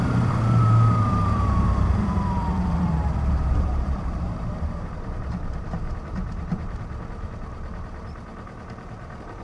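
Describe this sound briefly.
Kawasaki Ninja 250 motorcycle engine winding down as the bike slows to a stop.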